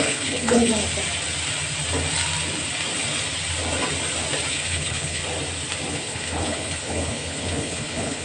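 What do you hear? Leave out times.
Chopped onions and green chillies sizzling steadily in hot oil in an aluminium pan as they fry toward a reddish-brown colour.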